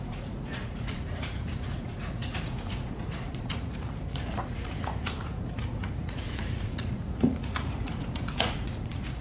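Dogs' claws clicking and skittering irregularly on a hardwood floor as they play and wrestle, with a few louder sharp clicks.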